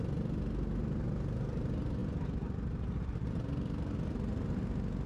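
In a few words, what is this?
go-kart engine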